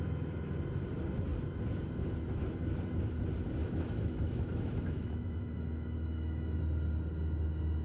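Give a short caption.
Alexander Dennis Enviro200 single-deck bus driving at a steady speed, heard from inside the cabin: a steady low engine drone with road and tyre noise.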